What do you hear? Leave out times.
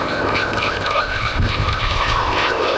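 Penn spinning reel being cranked steadily to reel in a hooked fish, its gears whirring.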